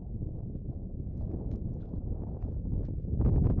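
Wind buffeting the phone's microphone: a steady low rumble that gets louder near the end, with a few faint ticks.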